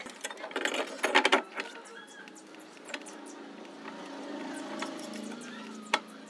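Handling noise from fitting an air cooler motor: a burst of rattling and scraping of parts, then quieter handling and a single sharp click a little after six seconds in.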